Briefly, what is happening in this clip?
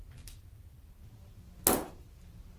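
Birman kittens scuffling at play on a quilted blanket on a tile floor: about five short, sharp knocks and rustles.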